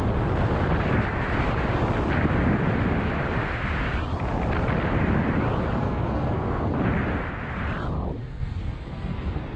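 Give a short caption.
Wind rumbling on a GoPro action camera's microphone as a skier glides downhill, mixed with the hiss and scrape of skis on packed snow.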